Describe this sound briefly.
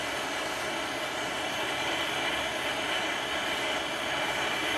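Handheld MAP gas torch burning with a steady hiss as its flame heats the ejector area of a sheet-steel AK receiver toward red heat for a spot heat treat.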